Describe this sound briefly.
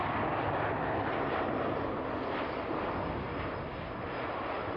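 Turboprop engines of an airBaltic Bombardier Dash 8 Q400 as the airliner rolls past along the runway.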